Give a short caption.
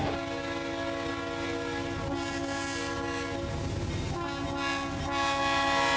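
Freight trains behind Norfolk Southern diesel locomotives.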